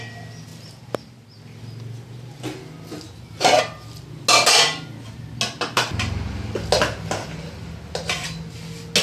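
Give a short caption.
Clinks and knocks of a brass plate and steel bowls, with the scraping of fingers mixing rice on the plate: a dozen or so sharp separate clinks.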